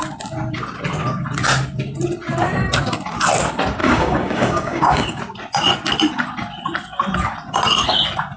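Eating sounds: mouth chewing and a metal spoon clinking on a ceramic plate, with one sharp clink about one and a half seconds in and irregular softer clicks and mouth noises after.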